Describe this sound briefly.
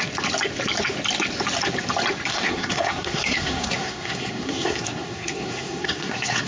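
A Rottweiler lapping and splashing water in a small garden tub pond, a quick run of wet slaps and clicks.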